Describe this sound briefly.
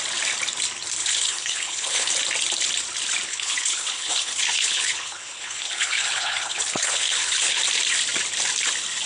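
Water trickling steadily from the open end of a PVC pipe, with irregular splashing as cloth baby diapers are hand-rinsed under it and sloshed in a bucket.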